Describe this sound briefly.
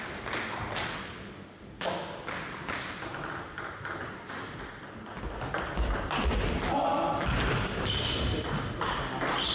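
A table tennis ball clicking off the bats and the table through serves and rallies in a large hall.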